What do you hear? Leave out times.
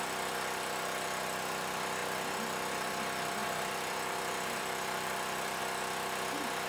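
Small gas engine of a Power Fist 1-inch water transfer pump running steadily while it pumps water out through its hose.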